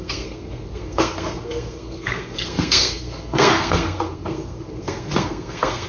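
Close-up eating sounds: chewing and mouth clicks, with a few sharp knocks and clinks of dishes being handled, the loudest about three and a half seconds in, over a steady low hum.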